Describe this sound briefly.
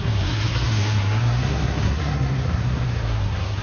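Side-by-side UTVs driving through a muddy water hole: engines running with a steady low drone while muddy water sloshes and splashes around them.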